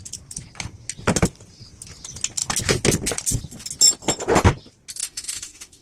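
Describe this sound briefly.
Hand tools and small metal and plastic engine parts being handled.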